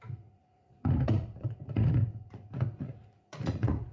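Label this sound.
food chopper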